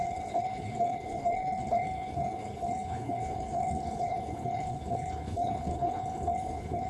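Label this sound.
level crossing alarm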